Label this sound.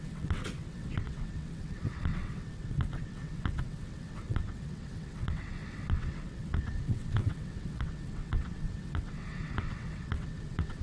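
clicks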